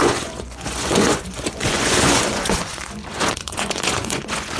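Plastic packaging crinkling and tearing as a plastic bubble mailer is cut and ripped open and a cellophane-wrapped item is pulled from its plastic bag. A sharp, loud crackle comes just after the start, then bursts of rustling.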